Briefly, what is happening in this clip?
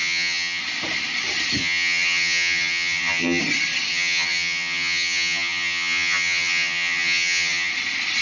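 Vertical bandsaw running and ripping wooden slabs, a steady high hiss and whine from the blade in the wood.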